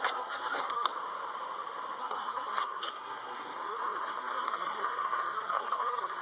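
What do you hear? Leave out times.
Massey-Ferguson 4365 tractor engine running steadily as it tows a slurry tanker.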